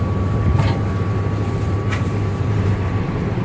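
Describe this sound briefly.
Steady low hum of the surroundings with a few soft clicks.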